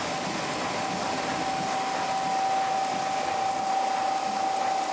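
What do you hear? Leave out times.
Tymi Ustar-102 UV spot coating machine running, a steady whine over a loud, even rush of air and machinery.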